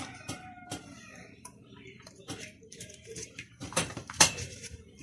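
Soft rustling and scattered light clicks of a thin güllaç wafer sheet being handled, soaked with milk and pressed flat into a glass baking dish, with a couple of sharper taps about four seconds in.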